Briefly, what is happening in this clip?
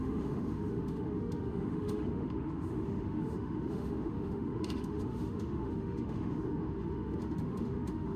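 Steady cabin noise inside a Boeing 737 MAX 8 heard from a window seat: a constant rumble from its CFM LEAP-1B turbofan engines and airflow, with a steady hum.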